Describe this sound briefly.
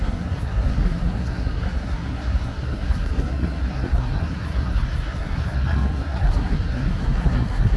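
Steady low rumble of city road traffic, with no single vehicle standing out.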